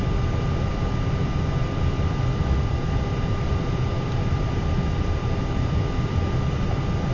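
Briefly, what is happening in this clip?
Steady cockpit noise of an Airbus A320 on the ground before engine start: a constant low rumble with a few steady high whines from the aircraft's ventilation and auxiliary power unit, unchanging throughout.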